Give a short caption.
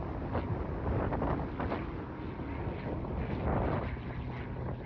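Cessna 182T Skylane's six-cylinder Lycoming IO-540 engine and propeller droning during the climb after takeoff, with wind buffeting the microphone in repeated gusts.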